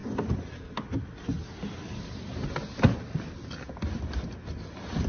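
Leather western saddle being lowered and pushed into a large cardboard box: irregular bumps, scrapes and rustling of leather and stirrups against cardboard, with one sharp knock about two and a half seconds in.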